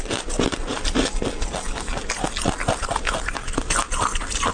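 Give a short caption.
Biting into and chewing a crispy fried, crumb-coated snack: a dense, unbroken run of crackly crunches.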